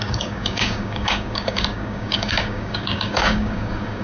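Keystrokes on a computer keyboard as a password is typed: a dozen or so scattered key clicks, with one harder strike about three and a half seconds in.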